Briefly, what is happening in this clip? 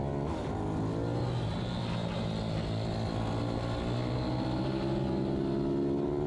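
Pit bike's single-cylinder four-stroke engine being ridden hard on a race track, its pitch climbing through the gears and dropping back sharply several times when braking and shifting down for corners.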